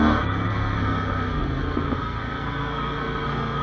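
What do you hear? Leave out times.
Yamaha Super Ténéré's 1200 cc parallel-twin engine through a Mivv aftermarket exhaust, heard from on the bike while riding. It makes about five throttle pulls whose note rises in pitch and louder, each cut off sharply as the throttle closes, with quieter running between them.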